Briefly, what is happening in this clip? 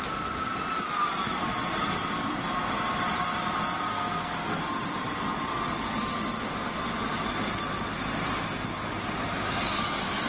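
First Great Western Class 158 diesel multiple unit running past along the platform.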